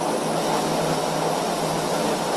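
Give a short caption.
Diesel injection pump test bench running steadily, driving an Isuzu 4JB1 injection pump during calibration: an even mechanical drone.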